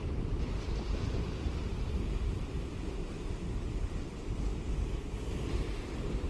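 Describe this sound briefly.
Wind buffeting the microphone in a steady low rumble, with ocean surf washing and splashing over jetty rocks.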